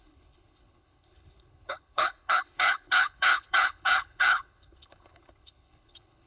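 A series of nine loud turkey hen yelps from a hunter's turkey call, about three a second and close at hand, calling the toms in.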